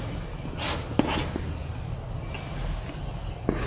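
Chalk on a blackboard: a few short, faint scratching strokes with light taps of the chalk, spaced about a second or more apart, as lines are drawn.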